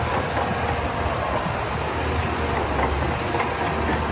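Shantui crawler bulldozer working, its diesel engine running steadily under load with the clatter of the steel tracks as it pushes wet sand.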